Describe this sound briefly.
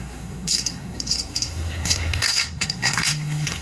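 Small plastic Lego pieces clicking and rattling against each other as they are handled and fitted together.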